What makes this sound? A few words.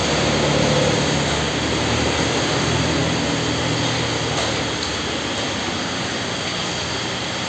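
alignment clamp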